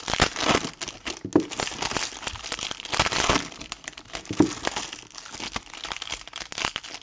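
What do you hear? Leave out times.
Foil trading-card booster packs being torn open and crumpled by hand: continuous irregular crinkling and crackling of the wrappers.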